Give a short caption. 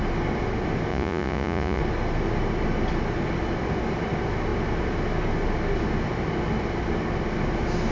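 Steady low rumble and hum of a ship's engines and machinery, heard from inside the vessel behind glass.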